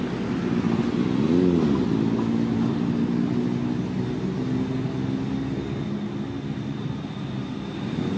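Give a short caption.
An engine running steadily nearby.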